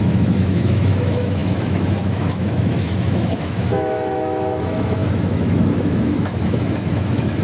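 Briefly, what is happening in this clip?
Loaded coal hopper cars rolling past with a steady clatter of wheels on the rails.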